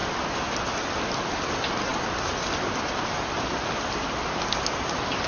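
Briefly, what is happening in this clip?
Gentle rain falling steadily: an even hiss with scattered sharp taps of single drops.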